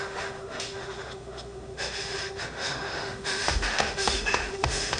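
A steady held note under quiet breathing. From about halfway there are footsteps and light knocks as someone walks across a room.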